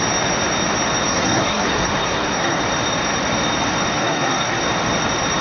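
Steady vehicle noise at an even level, with faint constant high-pitched whines above it.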